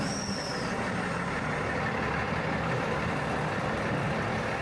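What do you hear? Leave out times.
Endeavour-class diesel railcar set running in along the platform, with several short, high squeals from the wheels or brakes.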